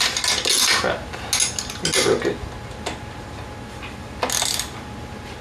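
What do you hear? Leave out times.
Metal hand wrench being worked on a wheelchair's brake mounting bolts to tighten them snug.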